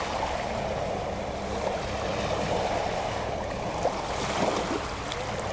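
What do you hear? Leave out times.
Small sea waves lapping and splashing at the shore in a continuous wash that swells and ebbs, with a low steady hum underneath.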